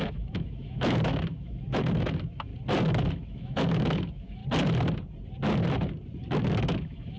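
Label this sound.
windshield wiper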